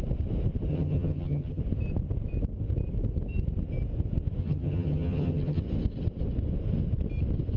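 Airflow rushing over the microphone of a paraglider in flight, with a variometer giving short high beeps about two a second, stepping up and down in pitch, for a couple of seconds and again near the end: the climb tone that signals the glider is rising in lift.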